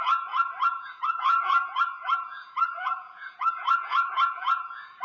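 Zebra giving its barking call: a fast run of repeated high yelps, about four a second, broken by a short pause about two and a half seconds in and then repeated.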